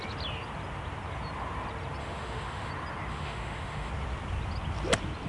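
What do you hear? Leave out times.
A golf club striking sand and ball in a bunker shot.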